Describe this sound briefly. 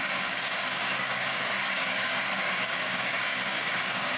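A twin rear-engined regional jet's turbofans run with a steady high whine.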